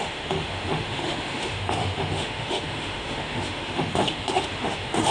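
Steel spoon stirring and scraping a masala sauce around a frying pan, giving irregular scrapes and clinks over a steady sizzle of hot oil.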